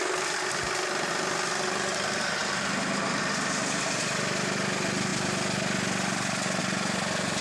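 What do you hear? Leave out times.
Tractor-driven chaff cutter working under load: the Farmtrac tractor's diesel engine runs steadily while the cutter chops dry stalks and blows out the chaff, a loud, unbroken mechanical din.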